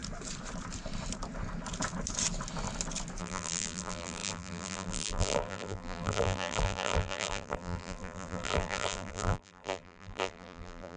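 A string of irregular knocks and scrapes over a steady low background noise. The knocks come thick and loud from about halfway in, and the background cuts out suddenly near the end.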